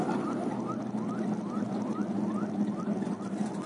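Ambulance siren in a fast yelp, a rising sweep repeated about three times a second, over steady engine and road noise from a moving vehicle.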